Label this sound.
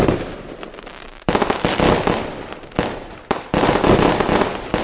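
fireworks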